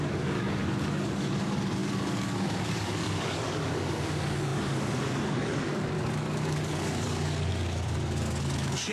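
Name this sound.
race car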